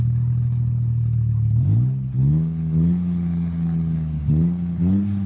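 Suzuki Bolan van's small four-cylinder engine running through an aftermarket dual exhaust, idling fast just after starting. From about one and a half seconds in it is revved in several short throttle blips, each rising and then falling back.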